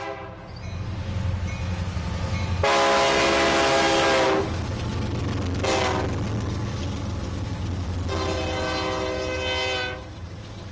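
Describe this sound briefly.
Diesel freight locomotive's air horn sounding a chord in a series of blasts over the steady rumble of the approaching diesel engines: several long blasts.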